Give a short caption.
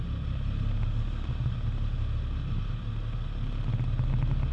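Low, steady rumble of a fishing boat under way, swelling and easing, with a few sharp knocks.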